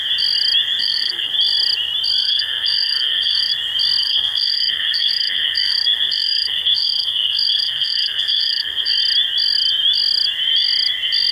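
Night ambience of crickets: a steady high insect trill with a regular chirp repeating nearly twice a second. A whoosh fades out just after the start, and another louder whoosh cuts in at the very end.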